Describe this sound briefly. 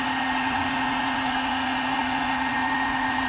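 Electric heat gun running steadily: an even fan-and-air hiss with a constant low hum.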